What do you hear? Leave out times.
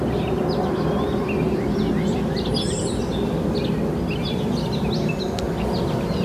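Birds chirping outdoors, many short calls throughout, over a steady low background rumble.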